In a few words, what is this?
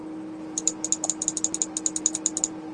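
computer clicks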